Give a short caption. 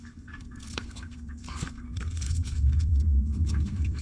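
Handling noises, rustles and light clicks, as the Aprilia Tuono V4's throttle bodies are pressed and worked down into their intake boots past a trimmed hose clamp.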